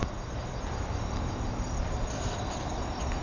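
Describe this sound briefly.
Autumn crickets and other night insects chirping in a steady high-pitched trill, over a low, uneven rumble.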